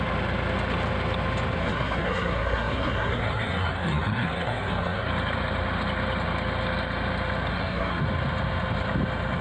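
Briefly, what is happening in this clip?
Tractor diesel engine running steadily under load while driving a rear-mounted rotavator that tills the soil.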